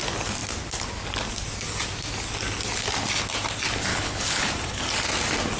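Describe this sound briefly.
Crinkling and rustling of a bag of dry tile mortar as it is shaken and tipped over a bucket, with scattered sharp crackles of the bag.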